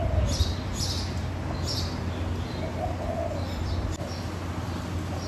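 Doves cooing softly, with a short coo near the start and another about two and a half seconds in, while small birds give several brief, high chirps; a steady low hum runs underneath.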